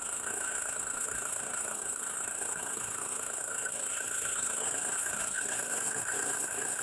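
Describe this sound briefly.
Detroit Diesel engine running at idle, heard up close in the engine bay.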